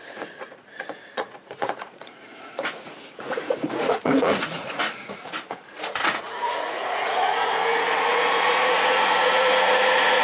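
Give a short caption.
Electric heat gun shrinking heat-shrink tubing over soldered motor leads. Clicks and knocks come first as the gun and its cord are handled.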